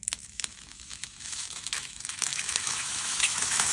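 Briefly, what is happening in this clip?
Clear protective plastic film being peeled off a PC case's clear panel: a crackling, tearing peel in several stretches with short pauses, the loose film crinkling in the hand.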